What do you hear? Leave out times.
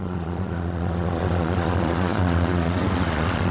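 Engine of a box-bodied pickup truck running steadily as it drives slowly, towing a trailer, with road noise.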